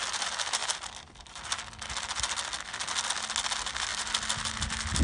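Dry cat kibble rattling in a plastic tub as it is shaken and carried, a dense crackling rattle throughout, with a low handling bump about five seconds in.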